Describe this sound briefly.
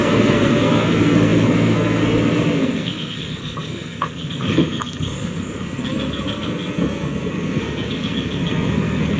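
JCB backhoe loader's diesel engine working under load as the front bucket pushes and levels dirt.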